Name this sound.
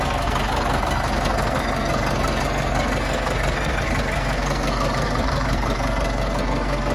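tractor engine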